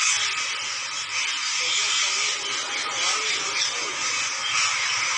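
A huge flock of green parakeets calling all at once, a dense, steady din of high, shrill chatter.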